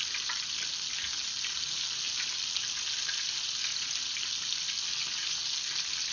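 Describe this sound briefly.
Hot oil frying: a steady sizzle with fine crackling.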